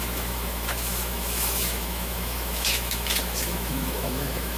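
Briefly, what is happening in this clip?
Cardboard box being opened and a folded paper letter pulled out.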